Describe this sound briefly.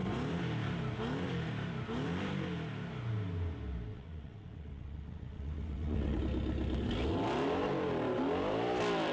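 Porsche 718's turbocharged flat-four engine through an Fi valvetronic catback exhaust with catless downpipe, loud, revved again and again in rising and falling sweeps. It breaks off abruptly several times between takes and ends with a long rise in pitch as the car accelerates.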